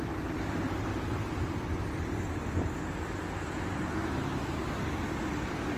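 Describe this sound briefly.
Urban road traffic.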